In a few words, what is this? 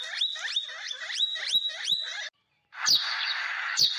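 sparrow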